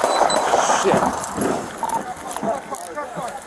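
Body-camera audio cutting in abruptly from dead silence: a loud burst of rustling movement noise on the microphone for about the first second, then indistinct shouted voices of officers.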